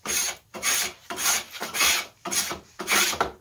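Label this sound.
spokeshave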